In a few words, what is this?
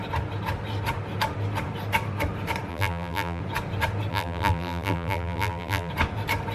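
knife chopping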